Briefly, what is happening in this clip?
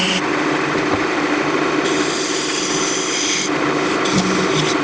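Wood lathe spinning an apple wood blank while a hand-held turning tool cuts it: a continuous scraping hiss that swells and eases as the tool bites, over the lathe motor's steady hum.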